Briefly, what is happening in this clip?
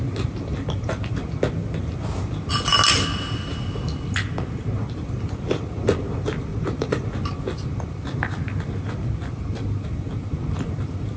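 Close-miked mouth sounds of someone eating yogurt off a spoon: soft, wet lip smacks and small clicks. A few sharper clinks with a short ring stand out.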